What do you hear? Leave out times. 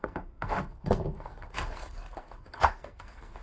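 Plastic wrap and trading-card pack wrappers being torn open and crumpled by hand, an irregular crinkling and tearing with a few sharper clicks and knocks.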